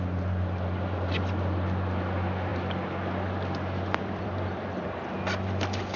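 Bass boat motor running with a steady low hum, with a few light clicks and taps near the end.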